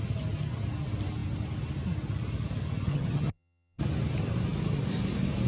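Steady low outdoor rumble with no distinct calls, broken by a half-second dead-silent gap about three seconds in.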